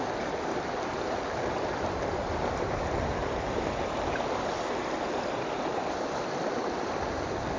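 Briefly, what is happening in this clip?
Rushing river water over rocks and rapids: a steady, even rush with no breaks.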